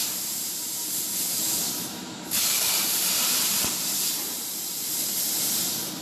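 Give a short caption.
CNC plasma cutter with a Powermax105 torch cutting steel plate: a loud, steady hiss of the plasma arc.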